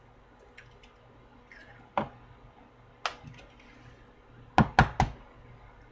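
Sharp knocks of eggs and plastic containers being handled on a countertop: single knocks about one and a half and two and a half seconds in, then three quick taps about four and a half seconds in as an egg is cracked against the rim of a plastic bowl.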